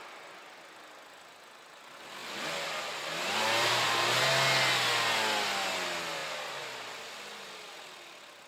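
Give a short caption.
2018 Haval H2's 1.5-litre turbocharged four-cylinder petrol engine idling with the hood open and being revved in blips.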